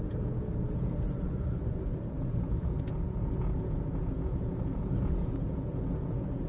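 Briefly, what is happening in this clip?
Steady road and engine rumble heard inside the cabin of a car cruising on a paved highway.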